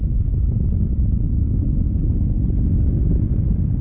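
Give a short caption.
1985 Harley-Davidson FXRT motorcycle's 1340 Evolution V-twin running at road speed, heard from the saddle under a loud, steady low rumble of wind on the microphone.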